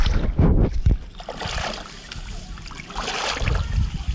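Hands splashing and sloshing in shallow, muddy pond water while groping for fish, with a few loud low thumps in the first second, then softer splashing and rustling.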